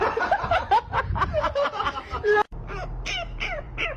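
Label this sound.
dog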